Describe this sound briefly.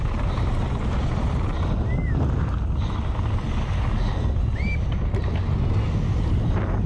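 Downhill mountain bike ridden fast over a dirt and loose-gravel track: tyres rumbling on the surface and the bike rattling, with wind buffeting the microphone.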